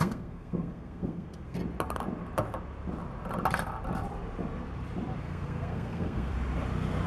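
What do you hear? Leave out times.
Several sharp clicks and knocks from a hand-cranked Meccano ball lifter and its metal parts.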